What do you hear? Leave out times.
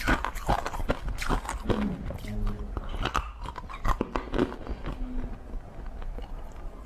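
Hard clear ice being bitten and crunched between the teeth, close to the microphone.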